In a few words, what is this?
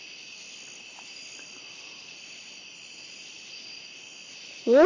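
whoop call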